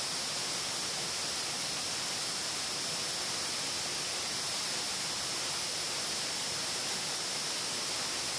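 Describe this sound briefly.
General Electric J79 axial-flow turbojet running steadily on a test stand: a loud, even rush of jet noise with a strong high-pitched hiss on top.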